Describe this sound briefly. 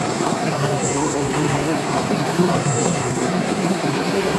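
Pickup truck engine running steadily as it slowly tows a boat on a trailer.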